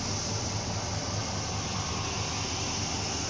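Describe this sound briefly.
Supercharged vehicle engine running hard and steadily, a loud even roar with a strong high hiss over it.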